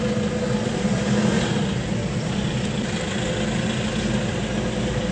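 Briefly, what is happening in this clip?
Steady engine hum at idle, even in level and pitch, over a light hiss.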